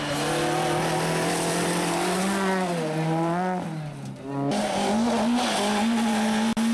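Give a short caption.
Several rally cars on a loose gravel stage, one after another, engines revving hard with pitch that climbs and drops sharply at each gear change and lift-off as they slide through the corners.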